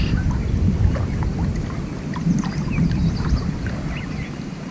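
Water sloshing with light splashes, over wind rumbling on the microphone.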